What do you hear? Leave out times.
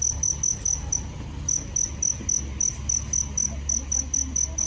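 Chirping insect.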